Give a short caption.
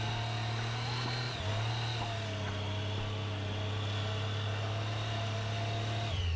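Off-road motorcycle engine held steadily under throttle as the bike is ridden up through soft sand.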